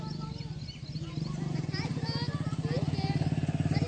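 An engine running with a rapid, even throb that gets louder from about halfway through, with faint high chirps over it.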